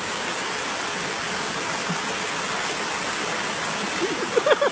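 Rushing creek water running steadily. Near the end a voice gives a quick run of short, rising cries.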